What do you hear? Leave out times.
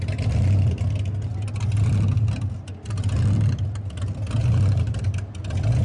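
Supercharged 331 cubic inch Hemi V8 with a Weiand 6-71 blower running at a lumpy idle.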